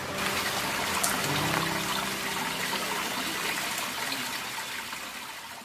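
Water trickling steadily, gradually fading out toward the end.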